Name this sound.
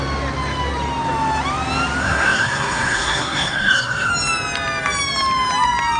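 siren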